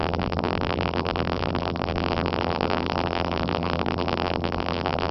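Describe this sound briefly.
Steady wind rush and road noise from travelling at highway speed, with wind blowing over the microphone.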